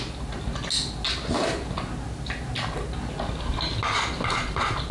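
Eating instant noodle soup up close: a slurp of broth from a wooden spoon at the start, then chewing and small clicks of chopsticks in the pot, with a quick run of short clicks in the second half.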